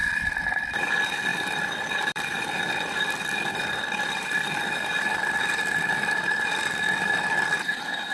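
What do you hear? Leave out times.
Hand-turned stone quern (chakki) grinding whole moong beans into split dal: a continuous gritty rumble of the upper stone rotating on the lower. A steady high-pitched whine sounds above it.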